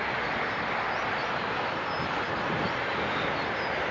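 Jet engines of an Airbus A330-300 giving a loud, steady rushing roar as the airliner rolls out along the runway just after touchdown.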